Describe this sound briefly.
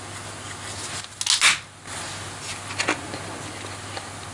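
Glued plastic case of a Monoprice 40W USB-C power adapter cracking as it is squeezed in tongue-and-groove pliers.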